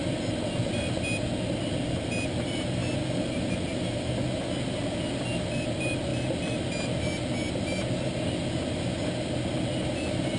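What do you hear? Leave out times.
Steady rush of air around the canopy of a Schweizer 1-34 glider on aerotow, mixed with the continuous drone of the tow plane's engine pulling it up.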